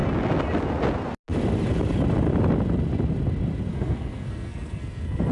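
Rushing wind on the phone's microphone and road noise from riding on the back of a moving motorbike, cut off by a short silent gap about one and a half seconds in before it resumes.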